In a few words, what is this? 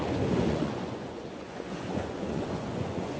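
wind and waves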